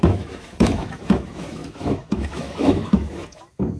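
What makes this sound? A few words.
stirring water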